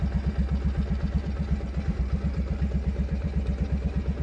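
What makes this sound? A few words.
motorcycle engine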